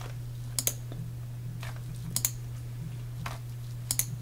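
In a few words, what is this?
computer mouse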